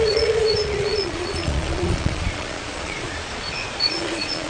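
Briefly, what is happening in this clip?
Dove cooing: one long wavering phrase that sinks slightly in pitch.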